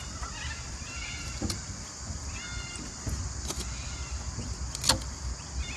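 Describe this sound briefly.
Fillet knife cutting into a freshwater mullet on wooden decking: scattered soft cuts and taps of the blade.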